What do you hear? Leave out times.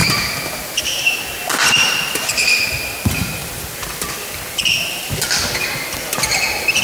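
Badminton rally.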